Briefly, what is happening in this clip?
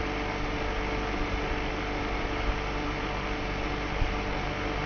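Homemade 12-volt ice-chest air conditioner running, its fan blowing air through a finned coil while the water pump circulates ice water: a steady whir with a low hum.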